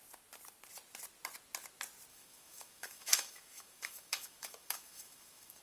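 A tarot deck being shuffled by hand: faint, irregular clicks and flicks of cards against each other, with a louder snap about three seconds in.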